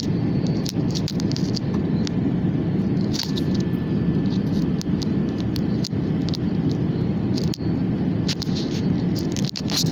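Steady low rumble of an Airbus A380-800 passenger cabin, with scattered scrapes and clicks of the camera rubbing against cloth.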